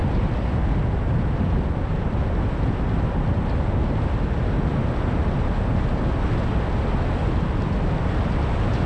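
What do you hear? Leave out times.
Car driving on the road, with engine and tyre noise heavy in the low end.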